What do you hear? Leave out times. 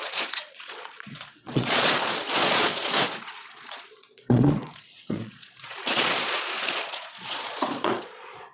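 Plastic packaging bag crinkling and rustling in bursts as a water pump is unwrapped.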